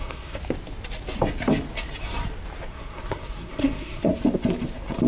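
Wooden tongue-and-groove planks being lifted and laid on a hard floor: a string of light wooden knocks and scrapes, with a louder knock near the end.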